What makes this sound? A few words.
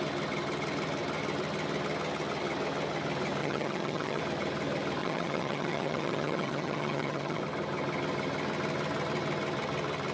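engine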